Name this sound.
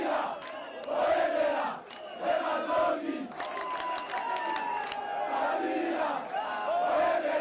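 crowd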